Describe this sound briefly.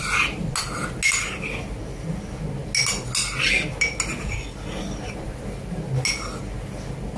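Metal spoon clinking against the pan while stirring and scooping thick coconut cream: about ten short, light clinks at uneven intervals.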